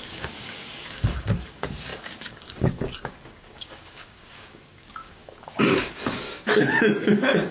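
Chewing and crunching on fried chicken, with scattered short clicks and mouth sounds. About five and a half seconds in, two people break into loud bursts of laughter, the loudest sound.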